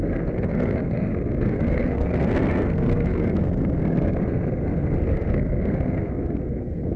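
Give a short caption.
Heavy wind buffeting the microphone: a loud, steady rumbling rush with no clear engine note or distinct knocks.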